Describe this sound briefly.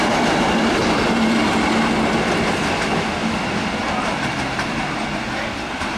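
Three-car Czech electric multiple unit (the 'žabotlam') running through the station, its wheels clattering over the rail joints.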